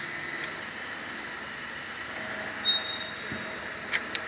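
Metal linkage parts of a compact tractor's three-point hitch being handled and fitted together by hand: two light metal clicks near the end and a brief high-pitched squeak about three seconds in, over a steady background hum.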